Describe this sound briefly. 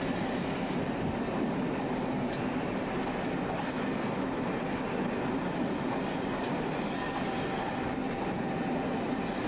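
A Class 47 diesel locomotive's Sulzer engine works as it hauls a passenger train away, and its coaches rumble past on the rails.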